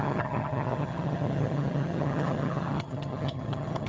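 Steady jet noise from a formation of Red Arrows BAE Hawk T1 jets flying a display. About three seconds in the jet noise fades and sharp hand claps from spectators start.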